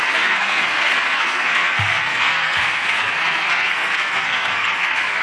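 Applause from a parliamentary chamber full of deputies: dense, steady clapping, with two low thumps about two seconds in.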